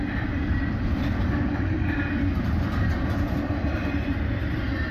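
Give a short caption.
Double-stack intermodal container cars of a freight train rolling past steadily: a constant rumble of steel wheels on rail.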